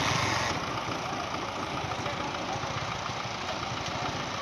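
Belarus tractor's diesel engine running steadily at idle, with a brief louder rush of noise in the first second.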